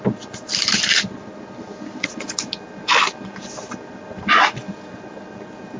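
Trading cards being handled: a handful of short, faint rustles and slides of card stock as cards are shuffled from one to the next.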